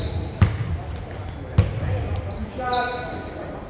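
A basketball bounced twice on a hardwood gym floor, about a second apart, with the sharp squeak of sneakers on the court and voices echoing in the large hall.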